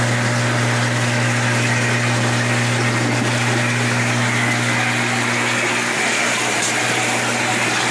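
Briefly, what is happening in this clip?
Aquarium sponge filter bubbling steadily, over the steady low hum of the air pump that drives it.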